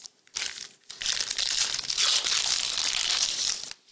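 A trading-card pack's wrapper being torn open and crinkled by hand: a dense crackling that starts about a second in and runs for about two and a half seconds.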